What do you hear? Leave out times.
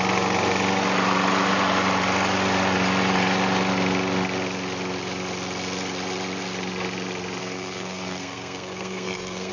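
Gas-powered walk-behind rotary lawn mower running steadily while cutting grass, its engine holding one even pitch.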